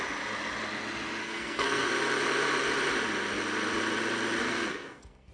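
Heated countertop blender's motor running, pureeing cooked cauliflower with broth and cream into soup: a steady whirring that steps up louder about one and a half seconds in, then stops about four and a half seconds in.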